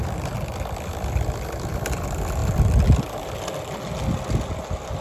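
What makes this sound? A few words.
model train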